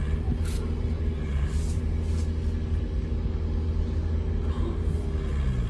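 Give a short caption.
A motor vehicle's engine running over a steady low rumble, its pitch dropping and rising again several times as the revs change.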